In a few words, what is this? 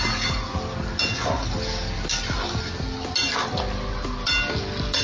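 stirring pan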